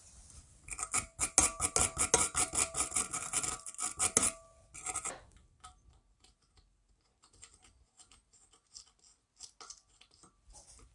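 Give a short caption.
Wire fitting brush, the kind used to clean copper pipe for sweating, scrubbed rapidly back and forth on the lamp's metal pipe to scour off adhesive: fast scratching strokes in two stretches.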